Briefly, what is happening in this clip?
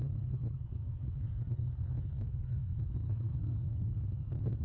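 A loud, steady low rumble, deepest in the bass.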